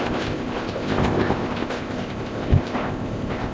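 Storm wind and rain buffeting a shelter's plastic sheeting walls: a steady rush with scattered crackling flaps of the plastic.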